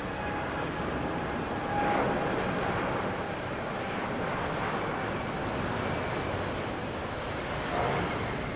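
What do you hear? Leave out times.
Boeing 787 jet engines at takeoff power through the takeoff roll, lift-off and climb-out.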